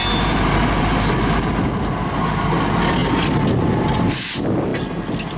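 Diesel locomotive of the Angelina & Neches River Railroad, No. 2000, running slowly past with a low engine rumble and wheel-on-rail noise. A short, sharp hiss sounds about four seconds in.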